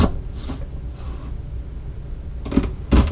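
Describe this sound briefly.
Kitchen knife cutting an onion on a plastic cutting board.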